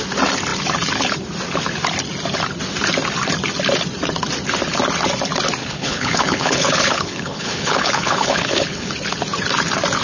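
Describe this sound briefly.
A dried block of red dirt crumbling in the hands into water in a plastic basin: dry crackling as it breaks, and pieces dropping in with trickling, splashing and sloshing of muddy water.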